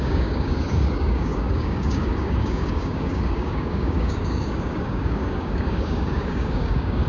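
Freight train's boxcars rolling past, a steady rumble of wheels on rail.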